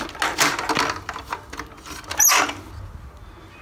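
Plastic clicks and knocks as a toy Dyson DC14 upright vacuum is handled. Several sharp clicks come in the first second and a half, a short rustling hiss follows about two and a half seconds in, then it goes quiet. The toy's motor is not running.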